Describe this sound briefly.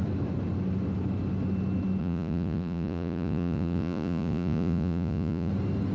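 Seaplane's piston engine and propeller running steadily in cruise, heard from inside the cabin as a constant low drone with an even rush of noise.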